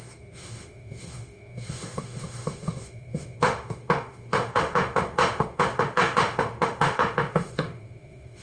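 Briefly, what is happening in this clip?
Wooden spoon scraping and knocking against the bottom and sides of an aluminium pressure cooker, stirring coconut oil that is still solid and melting.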